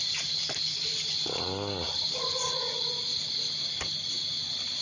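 Steady chorus of night insects, a continuous high trill. About one and a half seconds in, a man makes a brief wordless voiced sound, and a faint click comes near the end.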